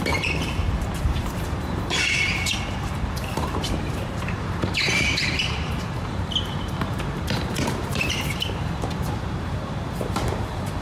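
Tennis ball struck by rackets and bouncing on a hard court: a series of sharp pops at uneven intervals, with two brief noisy bursts between them, about two and five seconds in.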